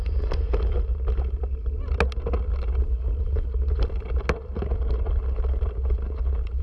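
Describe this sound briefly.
Heavy wind buffeting on the microphone of a handlebar-mounted camera as a 2014 Breezer Repack Team mountain bike descends a dirt trail at speed, with tyre noise and frequent sharp clicks and knocks from the bike rattling over bumps.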